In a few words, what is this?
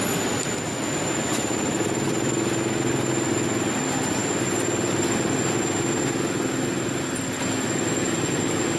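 ambience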